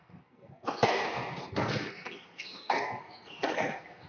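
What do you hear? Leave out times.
Squash rally.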